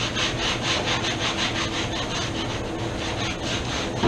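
Rhythmic scrubbing of a cutting board at a kitchen sink, about five strokes a second, with a single knock near the end.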